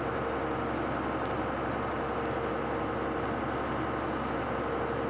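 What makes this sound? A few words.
engine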